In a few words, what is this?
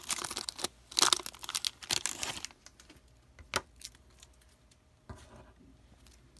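card pack wrapper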